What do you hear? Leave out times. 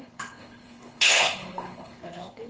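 A cooking spoon stirring in a metal pot, scraping and clanking against it in irregular strokes.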